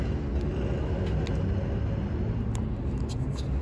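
Steady low rumble of outdoor background noise, like distant road traffic, with a few faint ticks.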